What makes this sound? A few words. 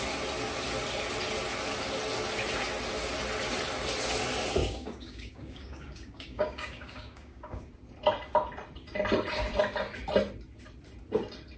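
water tap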